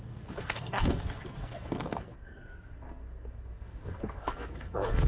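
Water splashing and wing flapping as a brown pelican lunges at the surface close by, loudest about a second in and again about five seconds in, over a low steady hum.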